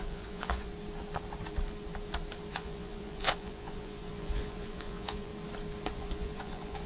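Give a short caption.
Scattered light clicks and taps from fingers handling parts inside an opened laptop.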